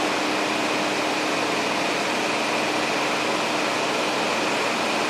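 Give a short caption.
Steady whooshing hiss of cooling machinery.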